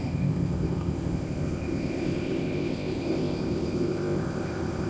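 Airport apron shuttle bus running, a steady engine drone and rumble with a faint steady high whine above it.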